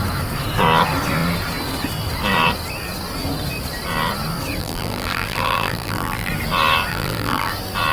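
Short calls from a herd of grazing animals, repeated about every second, over a steady high insect trill.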